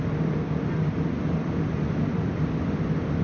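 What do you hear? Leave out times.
Vecoplan biomass shredder running steadily under load, a loud, even machine drone with a low hum, over the hiss of wood chips dropping out of its discharge.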